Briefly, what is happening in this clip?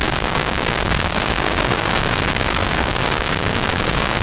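A clipped, distorted wall of static-like noise made by many video soundtracks layered on top of one another.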